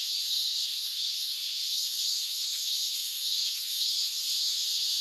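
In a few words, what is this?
cicada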